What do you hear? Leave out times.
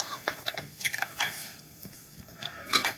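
Aluminium lever-type hand juicer pressing halved kinnow mandarins.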